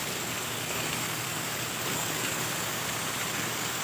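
Steady rain falling on dense garden foliage, an even hiss with no breaks.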